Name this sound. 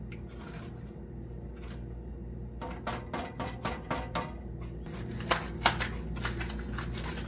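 spoon in saucepan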